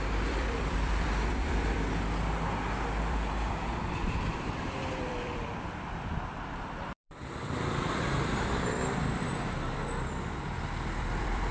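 Busy roadside traffic with cars and heavy trucks passing close by: engine and tyre noise and a steady low rumble. The sound drops out for a split second a little over halfway through.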